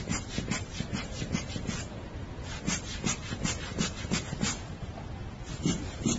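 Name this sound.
air blower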